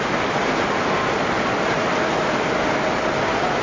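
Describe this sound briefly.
Airbus A350-900's Rolls-Royce Trent XWB engines at takeoff power on a rain-soaked runway: steady jet noise mixed with heavy rain and tyre spray.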